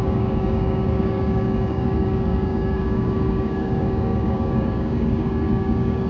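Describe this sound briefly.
Airbus A320 cabin noise.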